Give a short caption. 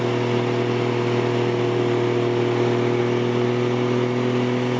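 Pickup truck engine held at high revs through a long stationary burnout, the rear tyres spinning on pavement under a steady hiss.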